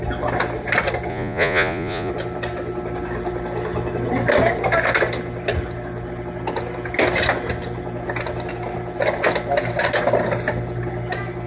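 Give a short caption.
Irregular plastic clicks and knocks from the white plastic carriage parts of an HP Smart Tank 615 inkjet printer being handled and worked loose by hand.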